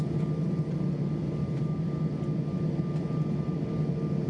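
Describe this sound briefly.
Airbus A320-232 cabin on the ground after landing, its IAE V2500 jet engines idling: a steady low hum with a thin, steady whine above it.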